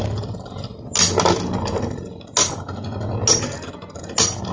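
A Beyblade Burst top and a metal Beyblade Zero-G top spinning in a plastic stadium and clacking as they hit, about six sharp clacks roughly a second apart.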